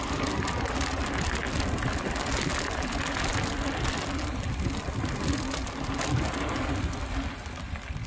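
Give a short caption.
Mountain bike riding down a gravel forest trail, heard from a handlebar-mounted camera. The tyres crunch over loose stones and the bike rattles, with many small ticks and a steady low rumble underneath.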